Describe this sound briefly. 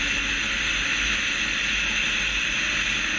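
Motorcycle riding at steady road speed: a constant rush of wind over the camera microphone, with the engine's drone underneath, its pitch drifting slowly up and down with speed.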